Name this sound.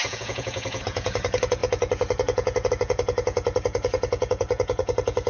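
motorcycle exhaust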